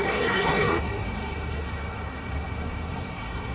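A car horn honks once, a steady pitched tone lasting about a second, followed by a low, steady rumble of car engine and street traffic.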